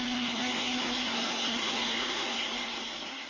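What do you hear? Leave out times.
Electric kitchen blender running, grinding toasted peanuts and cinnamon pieces with water and sugar.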